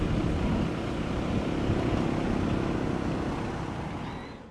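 Steady rotor and turbine noise of a UH-60M Black Hawk helicopter, with a fast low flutter. It fades and cuts off just before the end.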